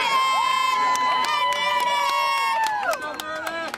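Track-meet spectators cheering on distance runners: one high-pitched voice holds a long yell for about three seconds before dropping off, over other shouting voices and scattered sharp claps.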